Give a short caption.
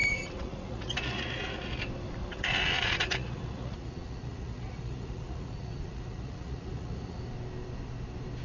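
Playground swing's metal chains and hangers creaking as it swings.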